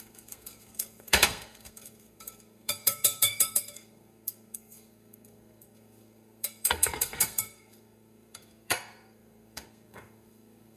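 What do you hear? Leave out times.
Wire whisk beating pancake batter in a glass bowl.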